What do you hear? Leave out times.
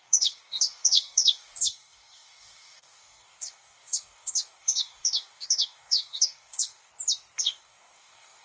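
Saffron finch (canário-da-terra) singing.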